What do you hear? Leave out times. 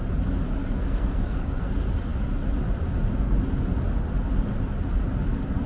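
Steady road noise heard from inside a moving car: low rumble and hiss of tyres on a wet highway, with the engine underneath.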